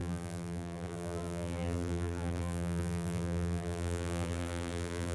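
A motor running steadily close by, a low hum that fades out near the end, over the voices of passers-by.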